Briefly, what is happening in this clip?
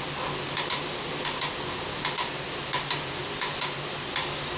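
Airbrush robot at work.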